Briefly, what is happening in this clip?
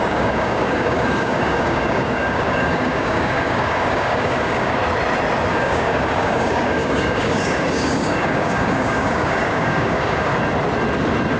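Freight train of boxcars and double-stacked container wagons rolling steadily past, wheels clattering on the rail joints with brief high-pitched wheel squeals now and then. The level-crossing's Safetran bell rings throughout, the crossing being active while the train passes.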